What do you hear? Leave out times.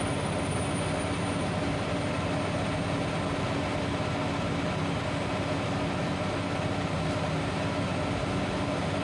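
Scania OmniCity bus engine and drivetrain running steadily under way, heard from inside the rear of the saloon.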